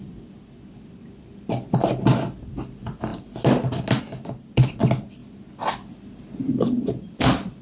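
A small turtle's claws clicking and scraping on the floor of a plastic tub as it walks. Irregular taps, some of them sharp and loud, begin about one and a half seconds in.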